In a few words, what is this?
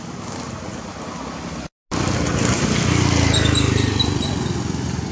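vehicle engine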